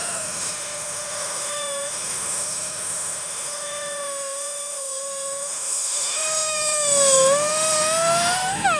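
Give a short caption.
Die grinder with a burr cutting into the exhaust port of a cast-iron Pontiac 6X cylinder head, opening the port out to a scribed template. It makes a high whine that wavers in pitch as the burr bites.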